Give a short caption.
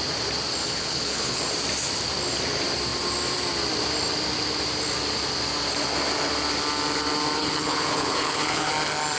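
Crickets chirring steadily. Under them is the faint hum of a foam RC plane's motor and propeller.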